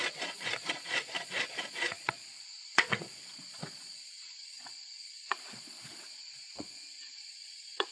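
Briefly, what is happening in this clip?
A blade chopping and notching a green wooden pole.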